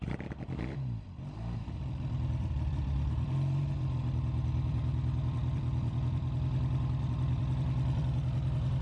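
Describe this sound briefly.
1967 Triumph TR6C Trophy's 650 cc parallel-twin engine running on a cold start.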